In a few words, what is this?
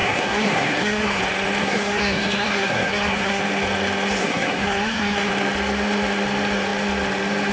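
blender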